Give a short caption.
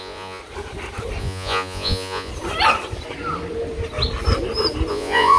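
Rottweilers panting.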